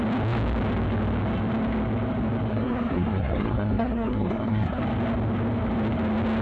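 BMW E30's engine driven hard, heard loud from inside the cabin. Its tone holds steady at first, turns ragged through the middle as the revs shift, and settles again near the end.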